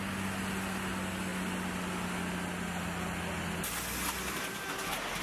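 A large vehicle engine idling, a steady low hum. About three and a half seconds in it breaks off abruptly into a broader, rougher rumble of heavy vehicles.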